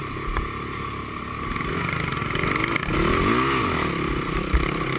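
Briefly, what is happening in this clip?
Honda TRX450R quad's single-cylinder four-stroke engine under race load on a trail, revving up and falling back over and over as the rider works the throttle and gears. The chassis clatters and scrapes over the rough ground.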